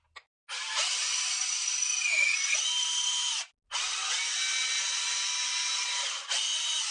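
Cordless drill spinning a wooden dowel held in its chuck while the dowel is pressed in #300 sandpaper to smooth it. The drill runs in two spells of about three seconds each with a short stop between, after a few short clicks at the start.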